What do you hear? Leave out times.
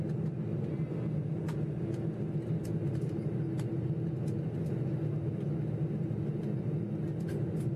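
Jet airliner cabin noise heard from inside the passenger cabin: the engines and rushing air make a steady, low rumble, with a few faint clicks now and then.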